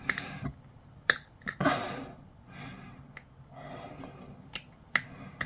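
Small sharp clicks and short scraping strokes of a metal hobby tool worked against a small plastic miniature part, with a quick run of clicks near the end.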